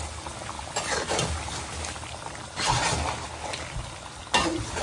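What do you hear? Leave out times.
Chicken karahi sauce sizzling and bubbling on high heat in a metal pan.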